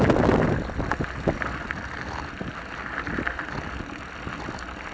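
Wind buffeting the microphone of a camera riding along on a mountain bike descent, over the rattle and crunch of bike tyres on a gravel dirt track, with scattered small knocks. The wind noise is strongest in the first second, then eases.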